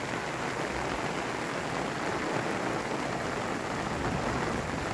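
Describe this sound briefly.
Heavy rain pouring steadily, an even hiss of drops that neither builds nor eases.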